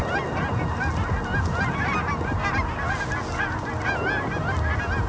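A flock of Canada geese honking: many short, overlapping honks, starting about a third of half a second in.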